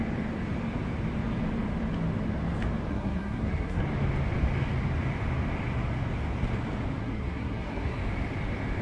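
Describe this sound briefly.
Steady traffic noise.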